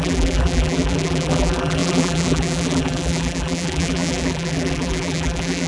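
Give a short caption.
Rough sea surf washing against a rocky shoreline, mixed with wind buffeting the microphone.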